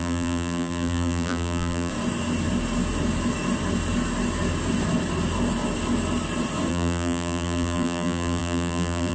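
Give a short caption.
Foam-cutting machinery running steadily: a continuous hum and hiss with a constant high whine over a regular low pulsing.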